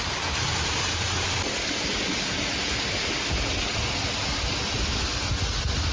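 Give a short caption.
A small artificial waterfall splashing into a pond gives a steady rushing hiss.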